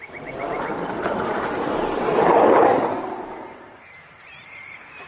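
Skateboard wheels rolling over paving stones, growing louder as the board passes close by about two seconds in, then fading away.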